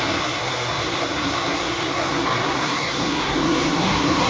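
Five-engine modified pulling tractor running flat out under load, a loud, steady high-revving drone whose pitch wavers slightly as it pulls the sled.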